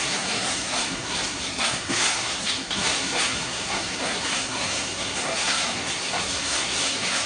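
Moving passenger train's coach wheels clattering over rail joints, a steady loud rumble and hiss broken by irregular clacks.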